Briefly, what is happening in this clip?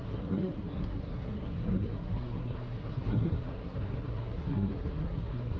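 Floodwater rushing down a street in a fast, muddy torrent, mixed with heavy rain: a loud, steady wash of water noise.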